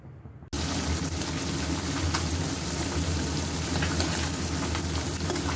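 Small puti fish (pool barb) frying in hot oil in an aluminium kadai: a steady sizzle with scattered pops and crackles, starting abruptly under a second in.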